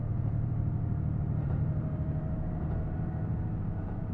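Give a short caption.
KiHa 75 diesel railcar heard from inside while running: its Cummins diesel engine drones steadily under power.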